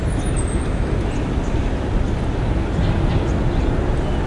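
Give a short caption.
Steady low rumble of riding a Brompton folding bicycle: tyre and wind noise, with a few faint high chirps.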